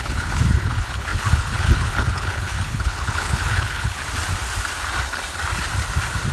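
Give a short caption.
Wind buffeting the phone's microphone in a steady low rumble while riding down a ski slope, with a continuous hiss of skis or board sliding over packed snow.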